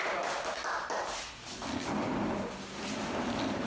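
A small group of people applauding with hand claps that die away about a second in.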